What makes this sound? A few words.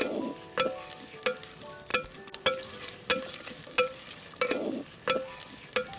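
spatula stirring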